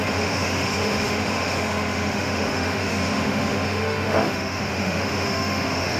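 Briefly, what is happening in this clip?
Hitachi hydraulic excavator's diesel engine running steadily close by, a constant drone with several held tones, broken by a few short knocks.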